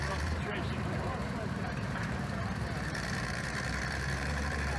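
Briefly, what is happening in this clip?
Several small tractor engines running steadily, with louder surges now and then, typical of the machines working under load.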